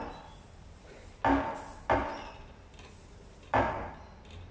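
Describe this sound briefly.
Thin timber strip knocking against a clamped steel rod while it is bent over the heated rod: five sharp knocks, each with a short ring.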